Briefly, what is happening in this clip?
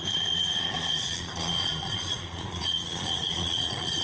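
Melbourne D2-class Siemens Combino tram's wheels squealing on a curve.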